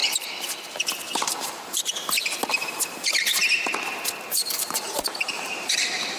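Tennis rally on an indoor hard court: sharp pops of racquets striking the ball and the ball bouncing, several times a second or so apart, with short high squeaks of shoes on the court between shots.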